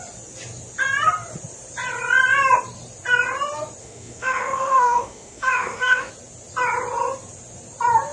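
Female domestic cat in heat calling: about seven meows roughly a second apart, each wavering in pitch. This is the repeated mating call of a queen in heat.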